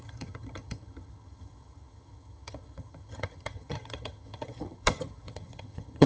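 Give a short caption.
Irregular clicks, taps and knocks of needle-nose pliers and a screwdriver working on the wiring inside a plastic coffee-maker base.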